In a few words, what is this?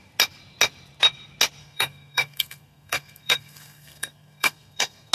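hammer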